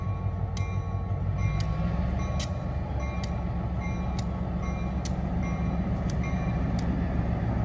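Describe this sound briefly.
A diesel switcher locomotive, the railroad's EMD SW1200, rumbles.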